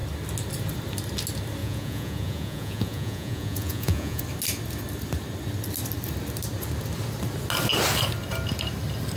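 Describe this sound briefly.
Walnut shells being broken apart by hand.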